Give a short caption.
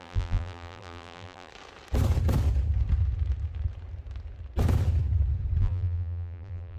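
Daytime aerial firework shells bursting overhead.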